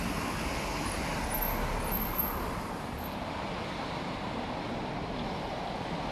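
Steady city street noise with road traffic, a low rumble, easing a little about two and a half seconds in.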